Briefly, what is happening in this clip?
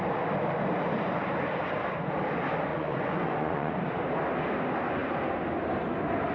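Jet engines of a Boeing 737 rolling down the runway: a loud, steady rush of engine noise that holds level throughout.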